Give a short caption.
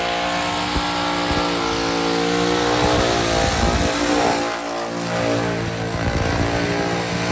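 Burnout car's engine held at high revs with its rear tyres spinning against the pavement, in a long continuous burnout, with a few brief drops in revs along the way.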